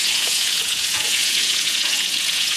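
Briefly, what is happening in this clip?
Corn on the cob sizzling steadily on a hot, greased Blackstone flat-top griddle.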